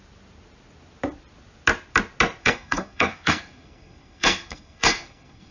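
Sharp taps from knocking silver embossing powder about over a plastic powder tray: one tap, then a quick run of about four taps a second, then two louder knocks near the end.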